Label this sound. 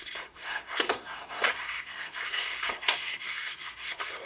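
sharpening stone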